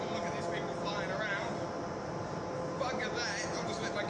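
Indoor skydiving vertical wind tunnel running, heard from the viewing lounge as a loud steady rush of air with a constant hum. Indistinct voices come through it about a second in and again near the end.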